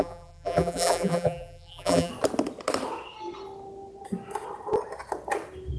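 Scattered light clicks and knocks from a handheld plastic satellite finder meter being handled, with a thumb moving over its keypad, about a dozen sharp taps spread over several seconds.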